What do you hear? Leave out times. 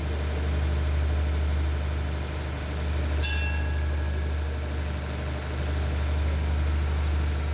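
Passenger train's diesel engines idling steadily at the platform, a loud constant low hum.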